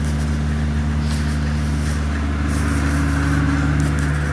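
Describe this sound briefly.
Pencil faintly scratching on drawing paper as outlines are gone over with firmer strokes, over a steady low hum.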